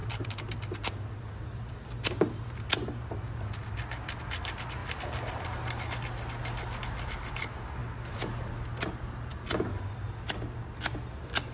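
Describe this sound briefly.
Copper power cable being sanded by hand to clean it for good electrical contact.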